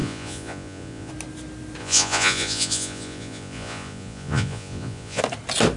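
Sealed cardboard trading-card boxes being handled on a table: a knock at the start, light scraping about two seconds in, then several sharp taps and knocks near the end as a box is picked up.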